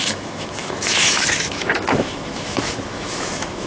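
A paper wall calendar's page being flipped over: a short rustling swish about a second in, followed by a couple of light taps as the page settles.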